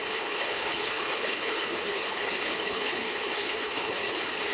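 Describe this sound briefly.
Pressure washer spraying a water jet over a car's engine bay.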